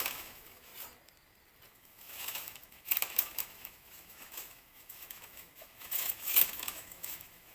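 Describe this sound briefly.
Stiff strips rustling and clicking against one another as gloved hands weave them into a pot trivet.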